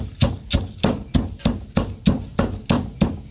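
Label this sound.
mortar and pestle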